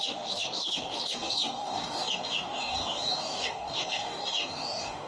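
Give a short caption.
Bald eagles calling at the nest: runs of rapid, high chittering pips.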